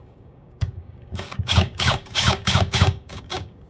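Cordless drill driving a longer replacement screw through a trailer window ring into a drilled-out hole. There is one click about a second in, then a run of short pulses about four a second, lasting about two seconds.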